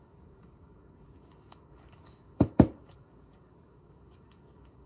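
A trading card being slid into a clear rigid plastic toploader by hand: faint rustling and small plastic ticks, with two sharp knocks in quick succession a little past the middle.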